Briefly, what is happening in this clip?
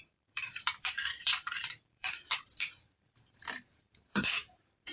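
A steel spoon scrapes and clinks against a small glass bowl as yogurt is scraped out into a larger glass bowl.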